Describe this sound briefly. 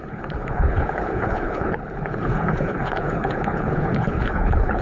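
Muffled underwater water noise picked up by a camera in a waterproof housing as snorkelers swim by.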